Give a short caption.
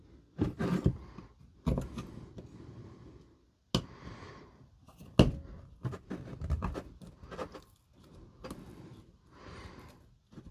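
Irregular clicks, clinks, knocks and scrapes of an opened Milwaukee M18 battery pack and its plastic-and-metal circuit board being handled and set down on a workbench.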